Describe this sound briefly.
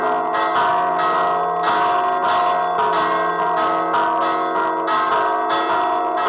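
Church bells ringing a repique at close range: a large bell and a smaller one, hanging fixed, struck rapidly by clappers pulled on ropes.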